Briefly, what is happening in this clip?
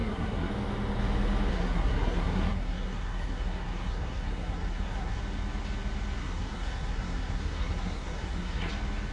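Crane engine running steadily.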